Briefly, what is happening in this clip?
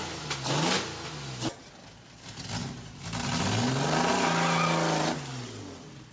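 Datsun 240Z's naturally aspirated RB25 straight-six on individual throttle bodies, revved hard.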